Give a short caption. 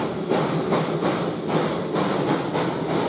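Narrow-gauge coal-fired steam locomotives working together, led by Denver & Rio Grande Western 2-8-0 No. 346.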